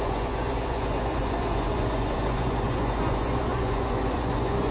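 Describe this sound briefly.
A crane lorry's diesel engine idling steadily: a low hum with a faint steady whine above it.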